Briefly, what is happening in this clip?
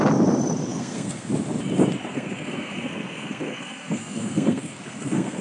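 Outdoor city ambience.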